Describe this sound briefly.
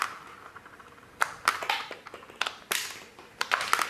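M&M's candies being popped out of a green silicone pop-it toy as its bubbles are pushed through from below, the hard-shelled candies clicking and bouncing on a hard table. Dozens of sharp, irregular clicks and taps, many in quick little clusters.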